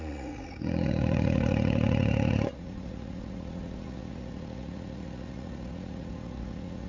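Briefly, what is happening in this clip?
Can-Am Maverick X3 MAX's turbocharged three-cylinder engine blipped through an EVO Shocker electric cutout exhaust with the flap open: about six quick revs that rise and fall, with a loud idle between them.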